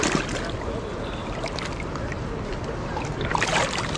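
River water sloshing and splashing around a landing net held in the current, with a sharper splash right at the start and another near the end.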